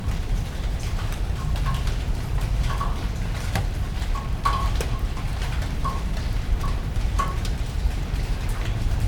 Berlin Bürknerstr., backyard window - distant thunder, light rain
distant thunder and light rain on a warm late summer night
(SD702, MKH802)